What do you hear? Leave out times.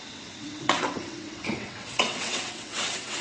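Pots, dishes and utensils clinking and knocking at irregular intervals over a steady low hiss.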